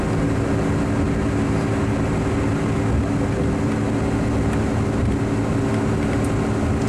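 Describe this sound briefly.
Cummins Westport ISX12 G natural-gas engine of a 2016 MCI D4500CT CNG commuter coach running steadily at an even pitch over a continuous low rumble.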